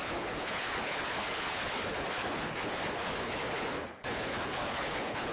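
A string of firecrackers going off in very rapid succession, loud, the cracks so close together that they run into one long crackle like machine-gun fire. It breaks off for a moment about two-thirds through, then picks up again and dies away just before the end.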